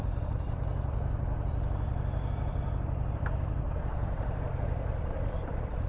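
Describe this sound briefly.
Motorcycle engine running steadily as the bike rides along, its exhaust a constant low drone.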